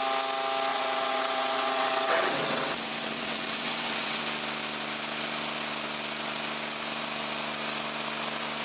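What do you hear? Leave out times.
Hwacheon VESTA-2000 vertical machining center milling carbon steel. The cutter runs with a steady high-pitched tone over a stack of lower hums.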